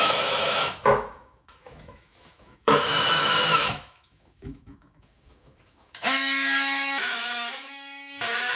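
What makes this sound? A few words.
power drill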